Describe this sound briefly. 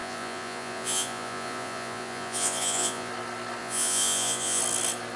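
Bench grinder running with a steady hum while an aircraft elevator hinge pin is ground through against the wheel.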